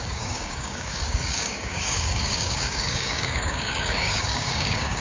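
Brushless-converted Feiyue FY01 RC buggy driving across rough grass some way off, its motor and tyres making a steady noise.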